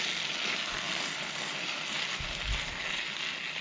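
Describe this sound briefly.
Pasta and sausages sizzling and crackling steadily in a pan as the last of the cooking liquid boils off, the sign that the one-pot pasta is nearly done.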